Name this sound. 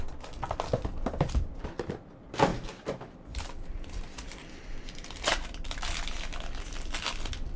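foil wrapper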